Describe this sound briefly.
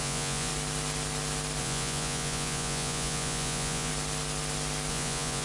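Steady electrical mains hum: an unchanging buzz made of several steady tones, the lowest strongest, over faint hiss.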